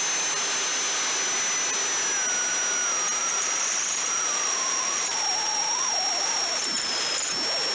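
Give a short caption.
Drill turning a spot weld cutter through a spot weld in the sheet-steel radiator support: a loud, continuous screech of metal being cut. A high whine holds steady over it, and a lower squeal drifts down and wavers.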